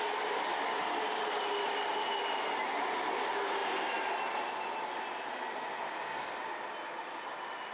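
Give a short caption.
DÜWAG low-floor tram passing close by: rolling noise from its wheels on the rails.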